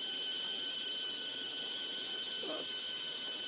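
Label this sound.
electric motor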